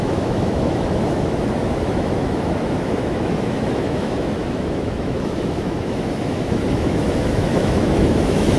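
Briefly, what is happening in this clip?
Ocean surf breaking and washing up a sandy, pebbly beach: a steady low rumble of waves, with the hiss of foam swelling a few times as waves run up the shore and draw back.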